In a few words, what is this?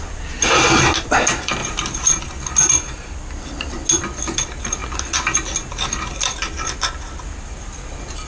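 tool handling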